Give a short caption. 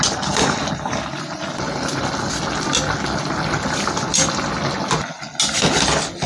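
A pot of water and pork boiling steadily, with scattered clinks and knocks of a metal ladle against the metal pot as the contents are stirred.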